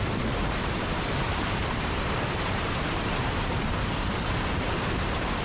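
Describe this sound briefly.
Turbulent white water rushing and churning in the outflow below a weir, a steady, unbroken rush of noise.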